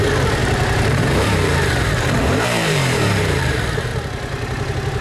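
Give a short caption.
Yamaha Tracer 700's parallel-twin engine idling steadily in neutral.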